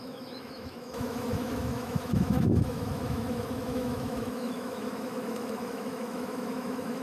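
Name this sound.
bee swarm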